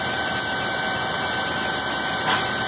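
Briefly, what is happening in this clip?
Metal lathe running steadily while a boring bar cuts inside a spinning brass .280 Ackley Improved rifle case, boring it to an even wall thickness. A few sharp clicks sound over the hum.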